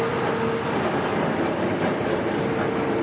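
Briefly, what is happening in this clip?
Cat 374 long-front demolition excavator at work: its Cat C15 diesel engine runs under load, with a steady clatter of concrete and debris breaking and falling.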